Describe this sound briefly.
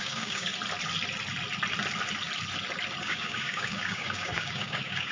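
Chicken pieces sizzling in hot oil in a frying pan.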